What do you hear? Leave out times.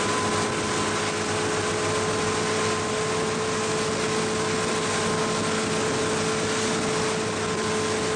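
Sportfishing boat's engines running steadily at cruising speed, with the rush of the churning wake and wind over the deck.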